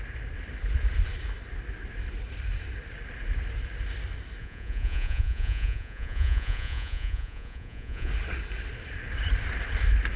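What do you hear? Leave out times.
Wind buffeting the microphone of a camera moving fast downhill, a gusty low rumble, over the hiss and scrape of sliding on packed snow.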